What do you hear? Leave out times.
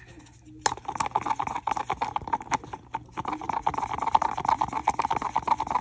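A stir stick scraping and clicking rapidly against the sides of a mixing cup as two-part resin is stirred.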